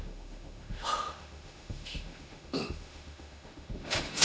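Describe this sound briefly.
Light knocks and clunks of things being handled at a desk, scattered and irregular, over a low steady hum.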